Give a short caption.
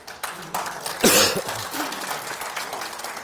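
Audience applauding.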